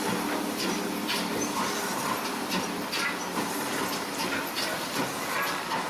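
Ex-GWR 2-6-2 tank locomotive No. 5542, a two-cylinder steam engine, pulling away slowly with its train, its exhaust beats coming evenly about twice a second.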